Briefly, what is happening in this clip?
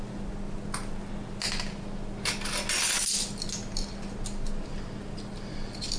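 Kitchen handling sounds: a small spice jar being opened and worked over a bowl, with metal measuring spoons clinking on the counter.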